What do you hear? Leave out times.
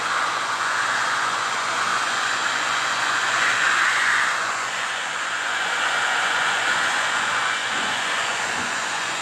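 Shop vacuum running, its hose nozzle sucking up dirt and debris from a greasy belly pan.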